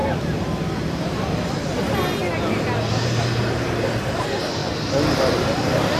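Crowd of spectators talking over a low, steady rumble from the distant jet engines of a Boeing 747 on final approach.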